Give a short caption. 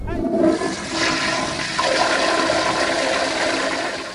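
A toilet flushing.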